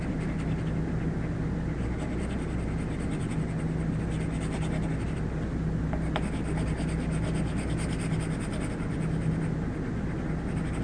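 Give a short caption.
Pencil shading on a paper worksheet, with light pressure: a steady soft scratching of strokes going back and forth, over a steady low hum.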